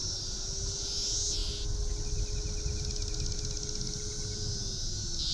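Dense chorus of periodical cicadas: a high-pitched drone that swells louder and fades back in slow waves, rising about a second in and again near the end.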